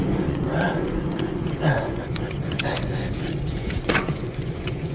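Mountain bike rolling on asphalt: its tyres humming on the pavement under a low rumble, with scattered clicks and rattles from the bike.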